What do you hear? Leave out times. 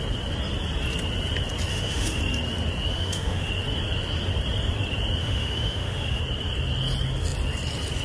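A chorus of small frogs calling from a woodland pool: high, overlapping rising trills repeated steadily, over a steady low rumble.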